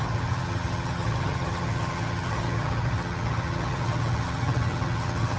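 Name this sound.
bulldozer engine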